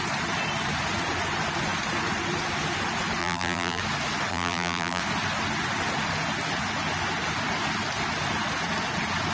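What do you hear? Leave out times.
Steady hiss of heavy rain and rushing floodwater.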